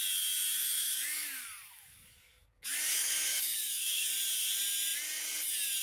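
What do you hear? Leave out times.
Angle grinder with a thin cutting disc cutting notches into a steel bar, its motor whine sagging and recovering in pitch over and over as the disc bites. The grinder runs in five bursts.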